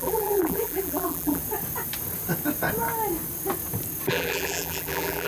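Footsteps and light knocks on a wooden deck, with quiet talk in the background. A sharper knock about four seconds in is followed by a brief rustle.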